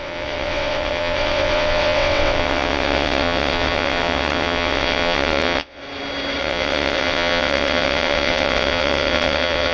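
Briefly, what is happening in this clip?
A 12-volt cordless drill spinning a vacuum-cleaner impeller in a homemade G-scale rotary snowplow, running with a steady whine as it throws snow.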